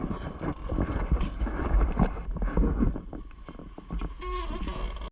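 Car door being handled and pushed, with a sharp knock at the start followed by irregular knocks and rustling, and wind buffeting the microphone.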